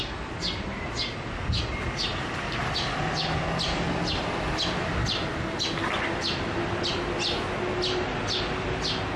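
Bird chirping over and over: short, high chirps, each falling in pitch, about two a second.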